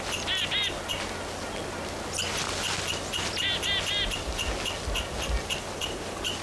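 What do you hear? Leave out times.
Red squirrel scolding.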